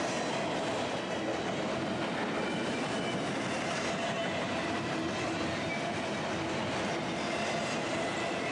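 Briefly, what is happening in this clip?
Double-stack intermodal container cars of a freight train rolling past: a loud, steady noise of steel wheels running on the rails, with a steady tone running through it.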